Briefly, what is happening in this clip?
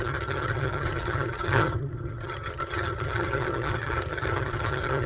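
Classic Mopar car's engine, heard from the car itself.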